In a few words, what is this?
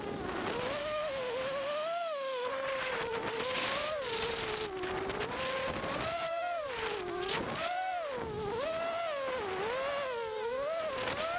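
RC car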